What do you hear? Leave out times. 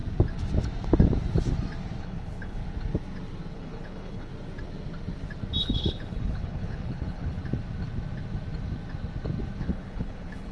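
Low, steady rumble of a running car heard inside its cabin.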